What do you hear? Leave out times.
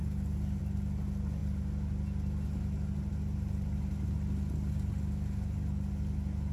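Boat's diesel engine running at a steady speed, a deep even drone, with wind buffeting the microphone.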